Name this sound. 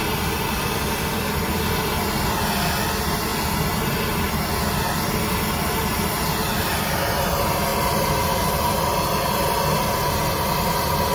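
gas torch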